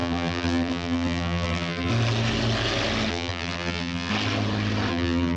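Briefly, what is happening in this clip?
Avro Lancaster bomber's four Rolls-Royce Merlin V12 engines droning as it flies overhead: a steady, loud propeller-engine drone made of several engine notes slightly out of step with one another.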